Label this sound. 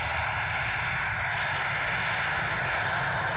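jet airliner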